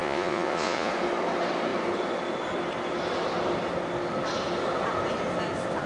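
A London Underground 1972 Stock deep-tube train pulling out of the platform and running off into the tunnel. It makes a steady rumble with a constant low hum, and brief hisses come shortly after the start and again about four and a half seconds in.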